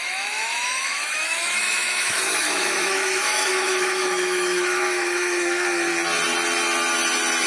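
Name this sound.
angle grinder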